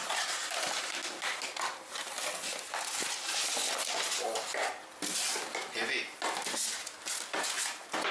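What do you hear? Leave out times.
Cardboard packaging being handled: box flaps scraping and rustling, with frequent sharp clicks and knocks as an aluminium linear-module rail is pulled out of its box and foam insert.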